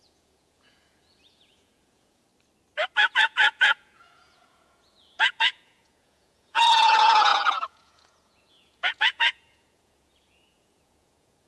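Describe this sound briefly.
Turkey calling in short runs of quick, sharp yelping notes.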